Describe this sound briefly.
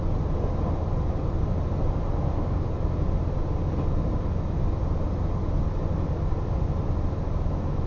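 Steady low rumble inside a KiHa 261 series diesel express train running at speed: engine and wheels on rail heard through the car body.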